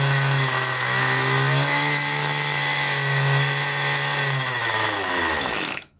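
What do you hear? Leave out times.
Cox .049 model engine running as a diesel, driving a small generator at a steady high speed.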